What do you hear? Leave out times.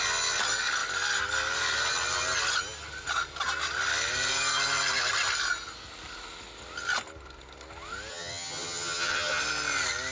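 Echo SRM-225 two-stroke trimmer engine revving while the circular saw blade on its head cuts into logs. The engine note sags and recovers over and over as the blade bites into the wood, with several brief let-offs between cuts. The blade cuts really well.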